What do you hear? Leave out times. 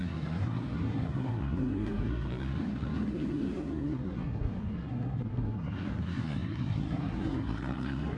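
KTM motocross bike engine under race throttle, its pitch rising and falling as the rider gets on and off the gas, picked up by a helmet-mounted GoPro.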